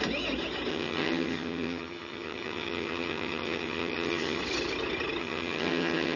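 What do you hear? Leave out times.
Truck engine sound from scale RC crawler trucks, a pitched drone that rises and falls in pitch several times as the trucks crawl.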